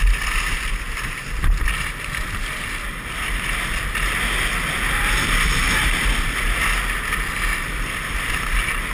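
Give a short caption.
Skis hissing and scraping over snow on a downhill run, with wind buffeting the microphone and occasional thumps over the bumps.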